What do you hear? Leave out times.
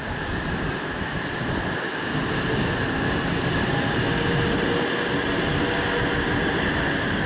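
Electric tram running on its rails.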